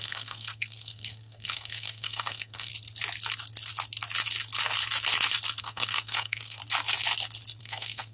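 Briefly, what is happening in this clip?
Thin plastic bags crinkling and crackling in the hands as water beads are emptied out of them into a glass dish.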